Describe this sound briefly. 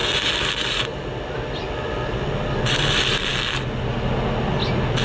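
Electric arc welding.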